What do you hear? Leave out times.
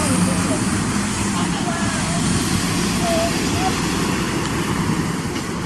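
Steady low drone of an idling engine, with faint short chirps scattered over it.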